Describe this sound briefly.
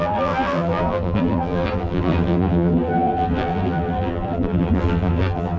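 Coal-mine trolley train running through a tunnel: a steady rumble with the wheels clicking and knocking over the rails.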